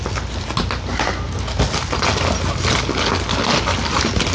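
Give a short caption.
Heavy-duty plastic bag crinkling and rustling as it is handled and pulled open, with many irregular sharp crackles.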